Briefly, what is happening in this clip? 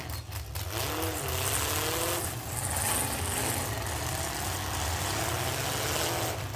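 Demolition derby cars' engines running loud with a heavy low rumble, revved up and back down again and again as the cars drive and ram in the arena.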